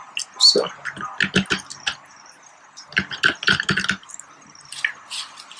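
Light clicks and taps of a small glass bowl and a plastic pH meter being handled on a tabletop, in two quick runs, then a short rustle near the end.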